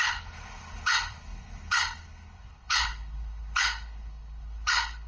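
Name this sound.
chicken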